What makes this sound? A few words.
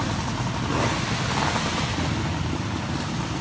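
race car engine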